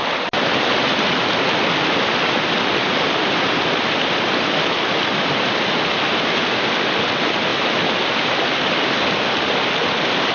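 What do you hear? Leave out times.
Mountain stream rushing and churning over boulders as a steady, loud white-water roar.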